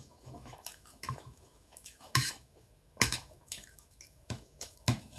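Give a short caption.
Close-up eating sounds: a person slurping and chewing spaghetti with meat sauce and biting garlic bread, with irregular sharp mouth clicks and smacks.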